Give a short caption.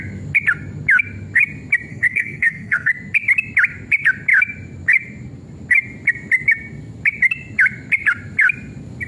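Yellow-vented bulbul (trucukan) singing in full voice: long runs of quick, chattering whistled notes, phrase after phrase with only brief pauses between them.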